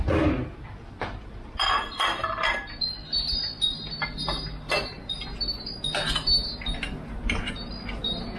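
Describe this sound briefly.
Kitchen utensils clinking and tapping against plates and a pan in scattered sharp knocks, as fried chicken drumsticks are handled for saucing.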